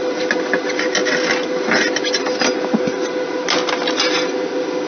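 Steady hum of a powered-up show laser projector's cooling fan, with scattered light clicks and knocks from hands handling its metal case, the sharpest a little before the end.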